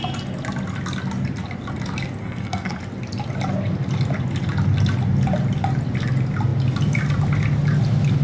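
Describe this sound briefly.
A steel spoon scrapes and presses besan-and-yogurt batter through a plastic mesh sieve while the thinned batter drips and trickles into the pot below.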